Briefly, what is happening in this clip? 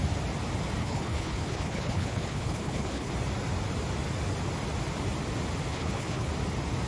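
Loud, steady rush of the Ohio River pouring through a dam and churning in the whitewater below it.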